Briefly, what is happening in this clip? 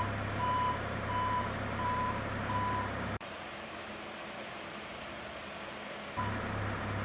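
Nagano Kogyo NUZ090D articulated-boom aerial work platform running, its warning beeper sounding a steady, evenly spaced beep over a low machine hum while the boom is worked.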